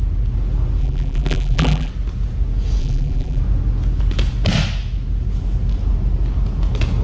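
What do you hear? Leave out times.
Round kicks landing on Thai pads held by a partner.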